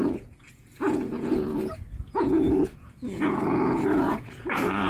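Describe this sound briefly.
Wolf pups growling in repeated short bouts, about eight in all, while they chew at a large raw meaty bone together.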